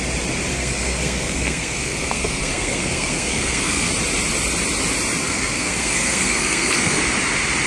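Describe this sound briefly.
Steady rain falling, an even hiss.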